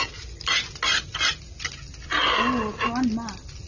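Metal spoons clinking and scraping against plates and a bowl: several sharp clinks in the first two seconds, then a longer scraping hiss a little past halfway.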